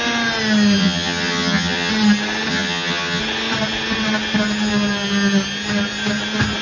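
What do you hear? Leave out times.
Handheld rotary tool with a pressed-cotton polishing wheel running against a Zippo lighter insert's chimney. It gives a steady high motor whine whose pitch dips and recovers a few times as the wheel is pressed onto the metal.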